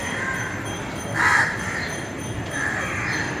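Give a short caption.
Crows cawing over and over, short raucous calls.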